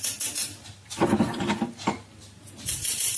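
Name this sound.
sieve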